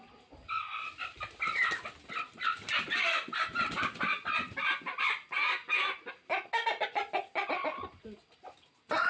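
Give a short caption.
Chickens clucking close by in quick runs of calls.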